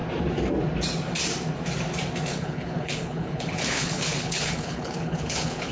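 Scattered light clicks and rustles, a handful spread over several seconds, over a low steady hum.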